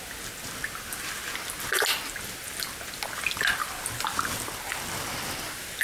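Dye bath water in a plastic tub sloshing and dripping as a submerged shirt is stirred with a spoon, in small scattered splashes; the loudest comes about two seconds in.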